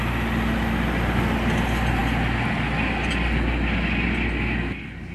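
John Deere tractor running steadily as it mows hay, its engine and mower making a constant noisy hum. The sound cuts off sharply about four and a half seconds in, leaving a much quieter outdoor background.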